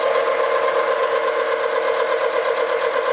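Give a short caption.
Wells-Index vertical milling machine running, its 1-inch end mill cutting a radius into a metal bearing wedge as the table is hand-fed through the coordinates. The sound is steady.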